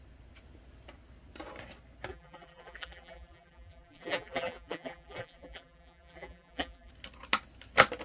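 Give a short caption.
Irregular light clicks and taps of small plastic toy parts being handled. They are scattered through.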